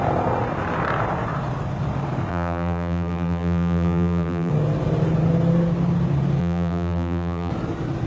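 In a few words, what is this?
jet aircraft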